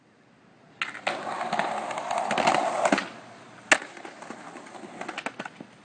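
Skateboard wheels rolling over concrete, loudest in the first half, with one sharp clack of the board about three and a half seconds in, then quieter rolling.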